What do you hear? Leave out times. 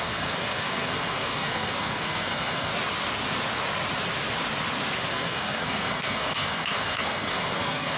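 Steady hiss of running water. Now and then a light knock sounds as bamboo strips are handled.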